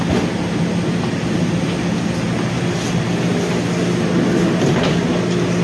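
Steady low hum of shop refrigeration, with a click about half a second in and a louder knock near the end as a glass-door display cooler is pulled open.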